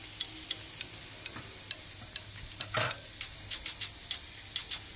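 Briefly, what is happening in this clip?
Minced garlic sizzling in hot cooking oil in a nonstick frying pan, stirred with a wooden spatula that scrapes and taps the pan.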